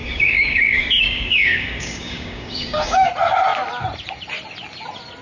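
Small birds chirping and twittering in quick, high calls. About two and a half seconds in, a rooster crows, louder and lower. More bird chirps follow.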